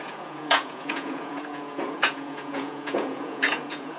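Sharp metal clanks and knocks, four loud ones roughly a second and a half apart with lighter knocks between, over a faint steady hum: steel plates and tools being handled as a tacked-up steel shield box is taken apart.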